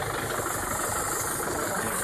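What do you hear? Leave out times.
Tractor diesel engine idling steadily.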